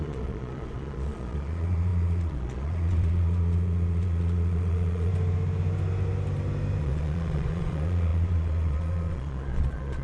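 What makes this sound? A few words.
bus engine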